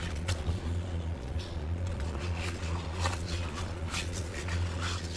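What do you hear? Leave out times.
Hands working a wet paste of baking soda, soap flakes and a lavender Dove bar soaked in Flash cleaner: faint, irregular crackling and squishing.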